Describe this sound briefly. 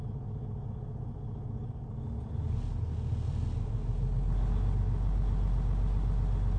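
Semi-truck diesel engine idling, heard inside the cab, while its air compressor builds brake air pressure toward 120 psi.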